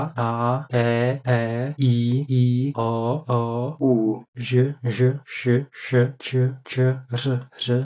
Speech > Solo speech
Me speaking the letters of the alphabet plus various other phonemes, mildly processed, mono only.